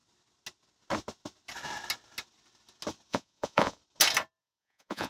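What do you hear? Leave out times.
A ratchet strap being worked by hand: irregular sharp clicks from the ratchet buckle, with a couple of short rustles.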